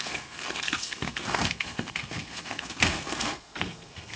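Cardboard-framed air filter being slid and pushed into the air handler's filter slot: scraping and crinkling with a string of light knocks, the loudest knock about two and a half seconds in.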